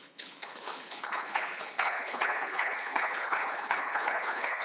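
Audience applause: a few scattered claps that swell into steady clapping from many hands about two seconds in.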